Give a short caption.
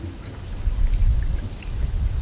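Wind buffeting the microphone.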